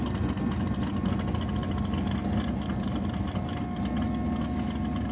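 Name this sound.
race car engine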